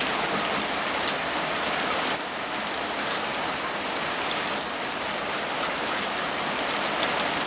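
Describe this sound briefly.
Heavy rain shower falling steadily, big drops splashing on a paved street and lawn.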